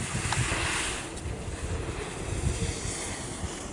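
Wind buffeting the camera microphone in low gusts, with the hiss of skis sliding on snow that fades out about a second in.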